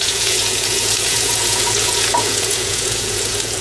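Oil sizzling steadily in a nonstick pan as chopped green chilli, ginger and black pepper are sautéed, with a silicone spatula stirring and tapping a few times.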